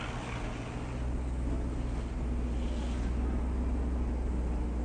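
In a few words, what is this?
car engine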